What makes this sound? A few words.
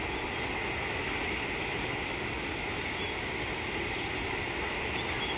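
insects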